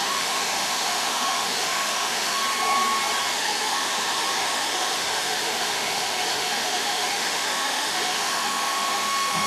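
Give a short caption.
Handheld hair dryer running steadily, a continuous rush of air with a steady whine from its motor.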